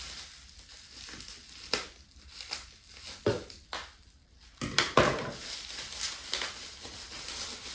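Bubble wrap crinkling and crackling as it is cut with scissors and pulled open by hand, with a few sharper snaps and a louder burst of crackling about four and a half seconds in.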